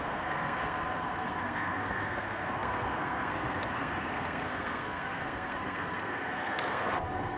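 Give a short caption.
An O gauge model train running along the track, heard from a camera riding on it.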